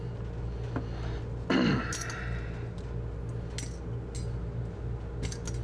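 Small metal hand tools picked up and set down on carpet, giving a scatter of light clinks and clicks over a steady low hum. About two seconds in there is one louder, short sound that falls in pitch.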